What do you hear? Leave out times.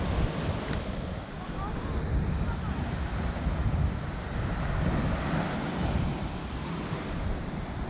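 Waves breaking on a sandy beach with wind buffeting the microphone: a steady rush of surf and wind noise.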